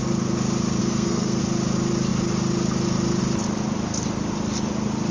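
A low, steady engine hum that stops abruptly about two-thirds of the way through. After it, a faint outdoor hiss remains, with a few light ticks.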